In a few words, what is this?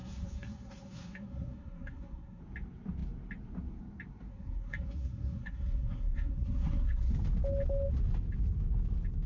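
turn signal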